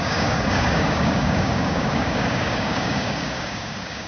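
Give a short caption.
Ocean surf on a sandy beach.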